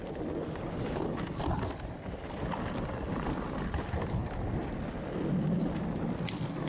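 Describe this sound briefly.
Electric mountain bike (Orbea Wild FS) descending a rough dirt trail: tyres rolling over dirt and roots, with frequent knocks and rattles of the bike over bumps and wind on the microphone.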